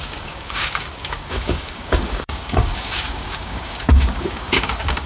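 Footsteps and scattered knocks on a soft, rotting wooden floor, with one heavy thump about three and a half seconds in.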